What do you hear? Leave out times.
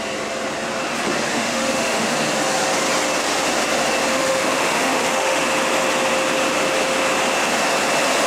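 A bus's electric cooling fans running at full blast behind the rear grille.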